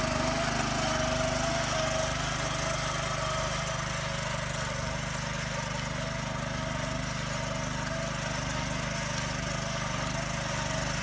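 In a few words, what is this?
cultivator engine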